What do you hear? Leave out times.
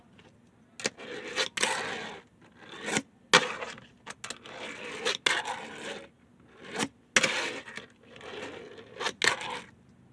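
Tech Deck fingerboard on hard plastic cases: repeated sharp clacks as the small board is popped and lands, between short stretches of its wheels rolling and the deck scraping along the surface.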